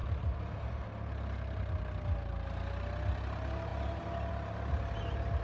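Swaraj 963 FE tractor's diesel engine running steadily as it pulls a pneumatic planter across the field. A faint whine sits above the engine, sagging in pitch midway and then recovering.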